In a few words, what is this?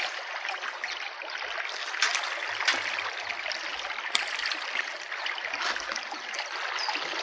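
stream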